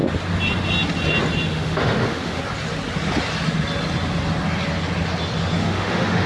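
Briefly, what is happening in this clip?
A heavy diesel engine running steadily, most likely the long-reach demolition excavator working on the tower block, with a few short knocks and crunches over it.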